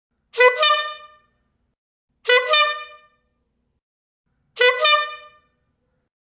Sound effects > Objects / House appliances
Honking a bulb horn various times. It was on a bicycle but also sounds like a horn a clown might use.